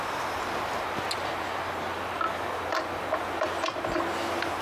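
Steel chainsaw guide bar being fitted onto a Lombard Lightning chainsaw: a scatter of sharp metal clicks and clacks as it knocks against the bar studs and side cover, most of them packed into the second half.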